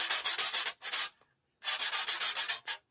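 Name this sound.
file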